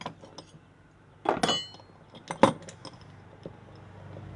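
Steel pieces of a bearing splitter and puller clinking against each other and the workbench as they are handled after pulling the bearing off: a few light clicks, a loud clink that rings briefly about one and a half seconds in, and another sharp clink a second later. A passing car's noise swells near the end.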